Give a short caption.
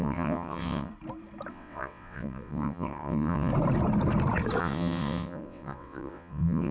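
Scuba diver breathing through a regulator underwater.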